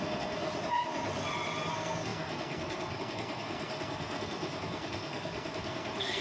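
Belt-driven 1 HP twin-cylinder piston air compressor, powered by a single-phase Godrej electric motor, running steadily while pumping up its tank.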